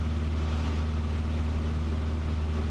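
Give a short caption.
Cessna 150's four-cylinder Continental O-200 engine and propeller running steadily in flight, heard from inside the cockpit as a constant low hum that does not change in pitch.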